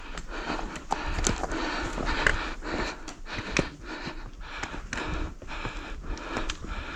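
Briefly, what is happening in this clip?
Footsteps on a rocky dirt trail: irregular scuffs and clicks of boots on loose stones, over a low steady rumble.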